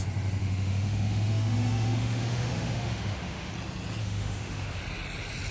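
A car driving along a rain-wet street: a steady low engine hum with tyre hiss on the wet road, louder at first and dropping away after about three and a half seconds.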